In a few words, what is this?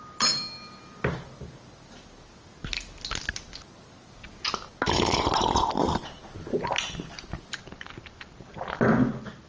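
slurping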